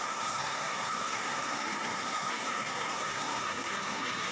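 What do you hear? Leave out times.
Small cattle-feed pellet machine running, a steady mechanical hum and grinding with a constant high tone. Feed mash is being pressed through it into pellets.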